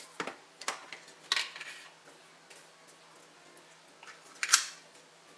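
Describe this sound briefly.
Measuring spoon clicking and tapping against a baking powder container and a mixing bowl as baking powder is measured out.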